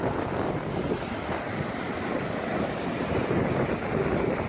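Strong hurricane wind buffeting the microphone over the steady rush of heavy surf breaking on the beach.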